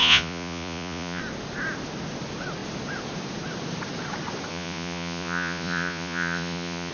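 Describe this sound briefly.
Greater flamingos calling.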